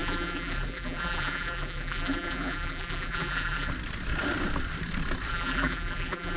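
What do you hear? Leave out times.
A steady high-pitched drone of insects from the woods, over the low rumble of a bicycle rolling along a dirt trail.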